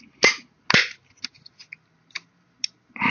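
Two sharp plastic snaps about half a second apart as the action figure's thrusters peg into place, followed by a few faint plastic handling ticks.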